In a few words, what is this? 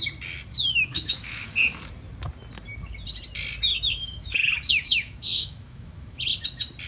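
bird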